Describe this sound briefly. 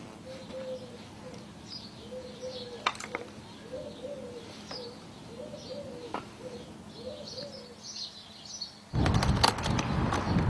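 Birds chirping and a dove cooing in repeated low phrases over quiet outdoor ambience.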